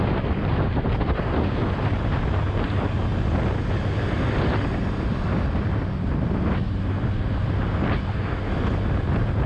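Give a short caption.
Wind buffeting the microphone of a moving motor scooter, with the scooter's small engine humming steadily underneath.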